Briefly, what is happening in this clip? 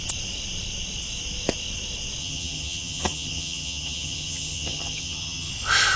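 Night insect chorus, a steady high-pitched shrill trill in two layers, with scattered sharp clicks and a faint low rumble beneath.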